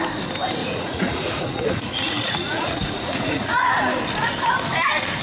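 Children's voices calling out over a steady outdoor street hubbub; no clear sound from the flying toy stands out.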